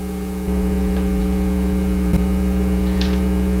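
Steady electrical mains hum, growing a little louder just under a second in, with a single sharp click a little past halfway.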